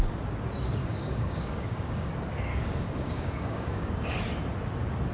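A short loud hit right at the start, then steady outdoor street ambience with faint bird chirps now and then.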